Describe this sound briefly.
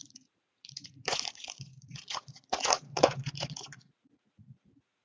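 Foil wrapper of a Black Diamond hockey card pack being torn open and crinkled.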